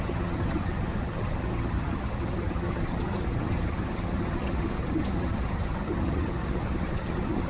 Soundscapes > Nature
Lime Grove thunderstorm #1
The beginnings of a largish thunderstorm; 30 seconds of rain followed by a modest thundercrack followed by a bass echo, another 70 seconds of rain followed by a similar thundercrack and echo. No recording overload. Recorded on an Edirol field recorder in Thornton-Cleveleys (UK) on 1st July 2009.
ambience, bass-rumble, build-up, clean, downpour, Field-recording, high-quality, Lightning, loopable, modest, Nature, Rain, reverberation, sequence, soundscape, Storm, Thunder, thunder-crack, Thunder-storm, Thunderstorm, uk-weather, urban, Weather